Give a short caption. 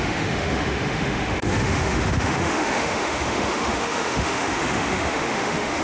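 Sea surf washing up a sandy beach: a steady rush of breaking water with some wind rumble on the microphone.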